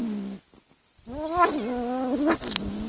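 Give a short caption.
Domestic cat with a great spotted woodpecker in its mouth, giving a low moaning growl-yowl, the guarding growl of a cat over its catch.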